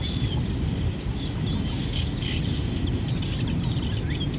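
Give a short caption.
Many small birds chirping and trilling in a busy, overlapping chorus over a steady low background rumble.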